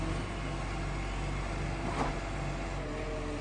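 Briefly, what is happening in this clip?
Large truck engine running steadily, its note shifting a few times.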